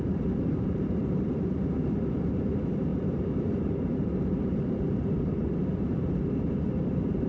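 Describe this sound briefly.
Airbus A320-200 cabin noise heard from a seat over the wing at takeoff: a loud, steady rumble of jet engines and rushing air with most of its weight low down.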